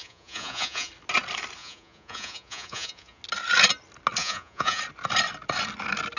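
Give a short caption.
A metal implement scraping and clinking against a hard container in quick, irregular strokes with short pauses.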